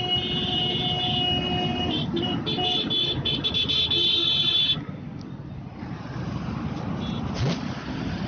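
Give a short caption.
Motorcycle engine and road rumble while riding slowly through a traffic jam.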